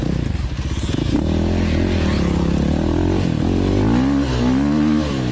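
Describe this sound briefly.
Enduro motorcycle engine being ridden hard, its pitch rising and falling again and again as the throttle is opened and closed.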